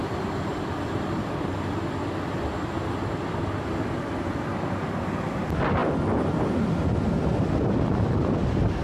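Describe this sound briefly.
Boat engine running steadily under a rush of wind and water noise.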